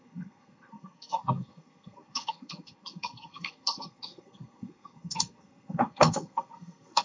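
Computer keyboard keystrokes and mouse clicks: irregular runs of quick taps, with a few louder knocks a little past the middle.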